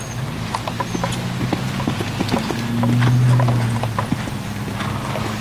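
Hoofbeats of a cantering horse on arena sand, an uneven run of soft strikes. Under them runs a low steady hum that swells about halfway through.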